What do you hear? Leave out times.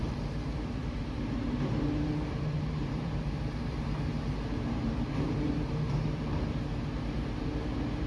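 MAN TGS 26.320 garbage truck's six-cylinder diesel running steadily to drive the hydraulic bin lifter as it raises and tips a wheelie bin.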